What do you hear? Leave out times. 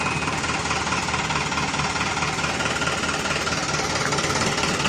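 Backhoe loader's engine running at higher revs.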